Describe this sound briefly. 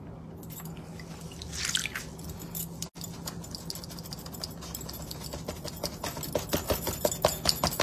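Thin paper backing sheet of a paint inlay crinkling and scratching under the fingers as it is peeled back and worked off the paint.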